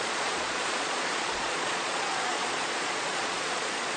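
Whitewater rapids rushing steadily.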